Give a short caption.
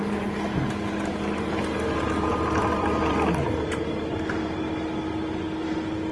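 Keurig commercial drink machine running, its pump humming steadily as it dispenses a hot drink into a paper cup.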